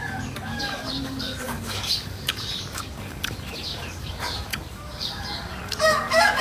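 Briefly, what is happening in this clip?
Chickens clucking in the yard, short scattered calls.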